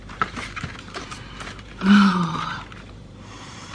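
A woman's short hummed "hmm", falling slightly in pitch, about halfway through. Around it are faint taps and rustles of a cardboard advent calendar being handled.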